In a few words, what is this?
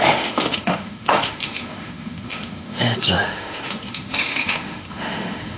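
sword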